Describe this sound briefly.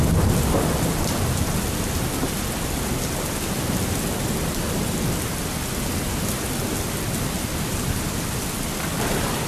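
Steady rain with rolling thunder.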